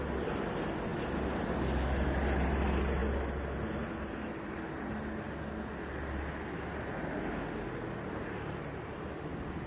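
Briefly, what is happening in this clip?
Road traffic passing, trucks among it: a steady wash of engine and tyre noise.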